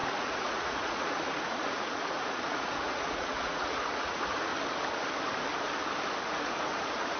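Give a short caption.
Gentle stream water flowing and babbling steadily.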